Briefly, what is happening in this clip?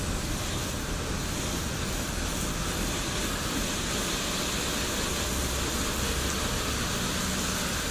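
Water spraying steadily from a hose onto a car's painted panels, rinsing off shampoo suds.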